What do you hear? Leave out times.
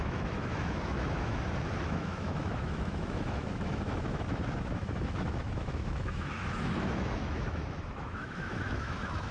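Racing kart engine running hard under the driver, heard onboard over the steady rush of the kart at speed.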